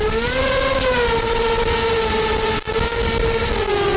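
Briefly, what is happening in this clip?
Nighthawk 280 quadcopter's motors and propellers whining, picked up by the camera's microphone on board, with wind noise on the mic.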